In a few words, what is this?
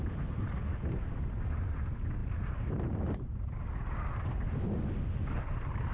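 wind noise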